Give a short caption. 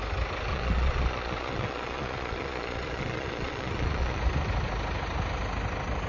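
Farm tractor's diesel engine running as it works the ice surface of an outdoor rink.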